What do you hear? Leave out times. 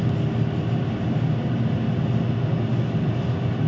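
Steady low mechanical hum of a running kitchen appliance, with a faint steady tone above it.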